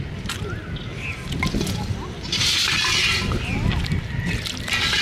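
A small fish splashing in a shallow aluminium bowl of water, with clinks of the metal bowl. It comes in two loud splashy bursts, one about halfway through lasting about a second and another near the end.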